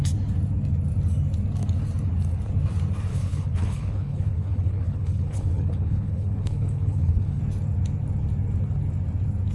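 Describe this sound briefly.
British Shorthair mother cat purring steadily in a continuous low rumble as her newborn kittens nurse, with faint scattered small clicks from the kittens suckling.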